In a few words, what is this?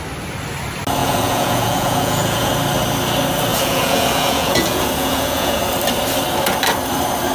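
wok frying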